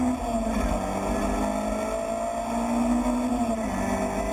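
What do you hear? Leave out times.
Rally car engine at racing speed, heard from inside the cabin, its pitch rising and falling over and over as the driver works the throttle and gears.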